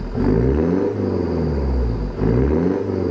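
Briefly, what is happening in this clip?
Mitsubishi Montero Sport's DI-D turbodiesel engine with an aftermarket dual-tip exhaust, free-revved over and over in Park.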